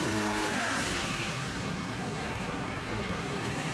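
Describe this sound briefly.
Road traffic passing close by as a steady rushing noise.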